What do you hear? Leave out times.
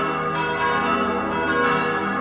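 Several church bells pealing together, their strikes overlapping in a steady rolling rhythm.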